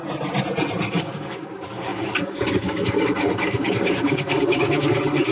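Steel chisel being rubbed by hand on a wet Shapton waterstone: faint, uneven scraping, with one sharp click about two and a half seconds in.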